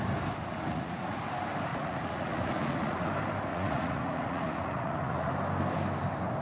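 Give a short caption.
Semi-truck diesel engines and tyres.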